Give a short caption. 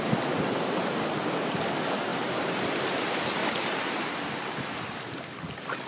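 Ocean surf washing in over the shallows.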